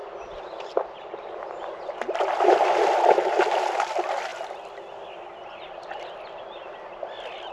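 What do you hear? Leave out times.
River water running, with three louder spells of splashing and sloshing.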